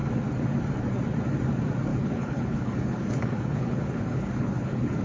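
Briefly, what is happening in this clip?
Steady low mechanical hum with several low tones and a faint hiss, unchanging throughout.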